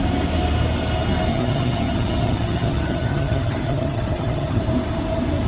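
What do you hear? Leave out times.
Taipei Metro C321 electric train pulling into the station and braking to a stop.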